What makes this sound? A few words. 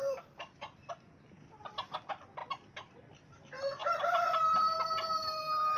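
rooster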